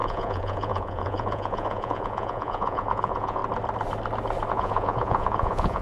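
Catamaran's electric anchor windlass switching on abruptly and running steadily: a motor hum under a dense, fast rattle of anchor chain running over the gypsy as the anchor is let go.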